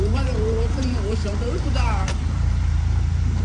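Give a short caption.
Tank 300 off-road SUV's engine running with a low, steady rumble as the vehicle crawls slowly through a muddy, rutted climb.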